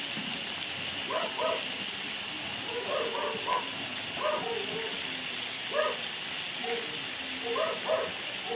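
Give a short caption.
Goose meat and potatoes sizzling steadily in a saj over a fire.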